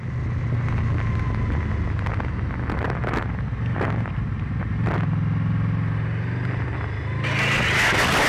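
Honda VFR motorcycle's V4 engine running steadily at low speed, heard from on board, with a few sharp clicks. About seven and a half seconds in, a loud harsh scraping rush takes over as the bike goes down and slides on the road in a low-speed crash.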